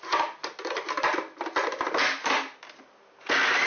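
Plastic lid of a food processor clicking and knocking as it is fitted and locked, then about three and a half seconds in the motor switches on with a loud steady whirr and a whine that rises slightly as it comes up to speed, blending rocket, cashews, basil and oil for pesto.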